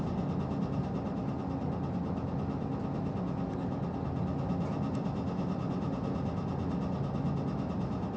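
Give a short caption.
KiHa 54 diesel railcar heard from inside the passenger cabin: a steady engine hum and rolling rail noise.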